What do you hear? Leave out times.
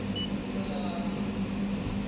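200 kW three-phase inverter running with a steady electrical hum. Its touch-screen panel gives scattered short, high beeps as keys are pressed.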